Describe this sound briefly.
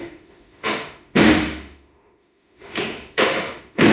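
A series of sharp clunks and thuds from a padded chiropractic treatment table as the chiropractor thrusts down on the patient's lower back.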